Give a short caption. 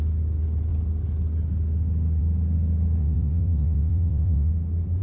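Car engine heard from inside the cabin, labouring steadily at low revs as the car pushes through deep snow.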